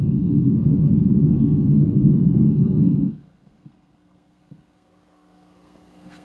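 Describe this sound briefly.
Loud, steady low rumble of a hand pressed against the phone and rubbing over its microphone.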